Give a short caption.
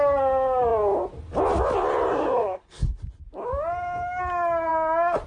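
Cat yowling: three long, drawn-out wails, the first sliding down in pitch.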